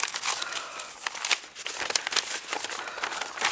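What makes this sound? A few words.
paper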